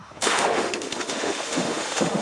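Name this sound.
dog splashing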